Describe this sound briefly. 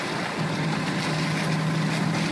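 Small outboard motor running at a steady pitch.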